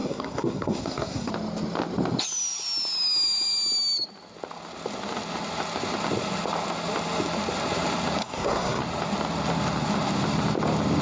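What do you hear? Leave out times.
Consumer firework fountain going off.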